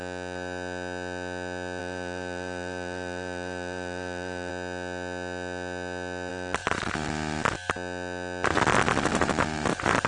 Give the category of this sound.
Soundscapes > Other